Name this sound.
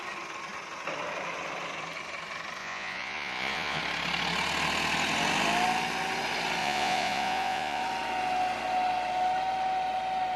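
tractor engine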